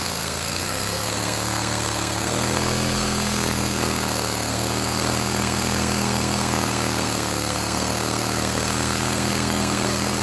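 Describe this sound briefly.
LEGO Boxer 2 vacuum engine running fast on suction from a vacuum cleaner, a steady mechanical hum over the vacuum's rushing noise.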